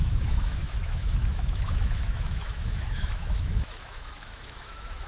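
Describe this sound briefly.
Wind buffeting the microphone as a loud low rumble.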